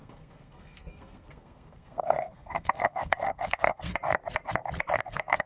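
Whole garam masala spices (cinnamon, cardamom, cloves) being crushed on a stone grinding slab (shil) with a hand-held stone grinder (nora). About one and a half seconds in, a quick run of grinding strokes starts, stone scraping and knocking on stone with the spices crunching between them.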